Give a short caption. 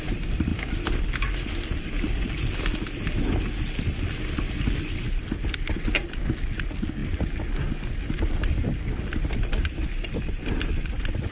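Mountain bike rolling along a dirt singletrack: a steady low rumble of tyres and wind on the microphone, with frequent small clicks and rattles from the bike over the rough trail.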